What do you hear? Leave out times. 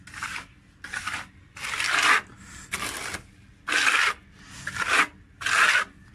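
Steel plastering trowel scraping wet ready-mix cement plaster across concrete to fill cracks. Short rasping strokes follow one after another.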